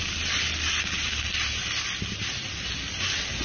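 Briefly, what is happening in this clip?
Diced pork belly sizzling in a hot pan as its fat begins to render out, with small crackles and the pieces being stirred with wooden chopsticks.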